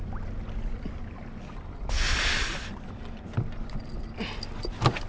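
Panga's outboard motor idling steadily, with a short burst of hiss about two seconds in.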